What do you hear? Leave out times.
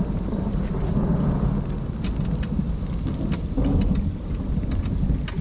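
Rain falling, with a loud, steady low rumble under it and a few sharp ticks of drops.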